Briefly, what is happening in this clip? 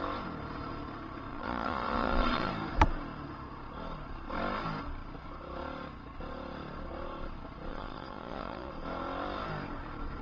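Dirt bike engine under riding load, its pitch rising and falling again and again as the throttle opens and shuts through turns. A few sharp knocks sound as the bike hits bumps on the rough track.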